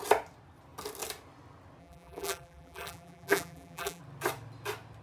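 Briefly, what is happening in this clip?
Knife chopping kale stems on a wooden cutting board: sharp knocks of the blade against the board.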